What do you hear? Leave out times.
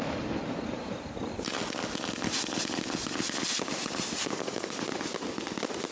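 Dominator 100-shot 1.3G consumer fireworks cake firing in rapid succession, its shells rising on silver serpent tails and breaking into coloured peonies.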